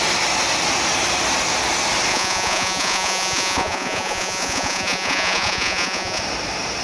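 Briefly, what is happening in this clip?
Cutting torch of a CNC steel-plate cutting machine running, a steady hissing rush.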